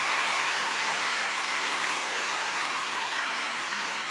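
Arena audience applauding steadily, easing off slightly toward the end.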